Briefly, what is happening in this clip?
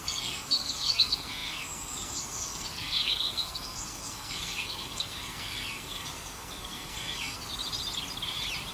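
Birds chirping and singing without a break, many short high calls overlapping into a busy chorus.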